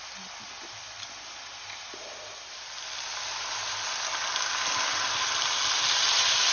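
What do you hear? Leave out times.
Ale poured from a can into a hot cast iron Dutch oven of vegetables and meat, hissing and sizzling.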